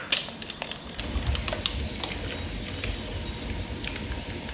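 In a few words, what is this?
baking paper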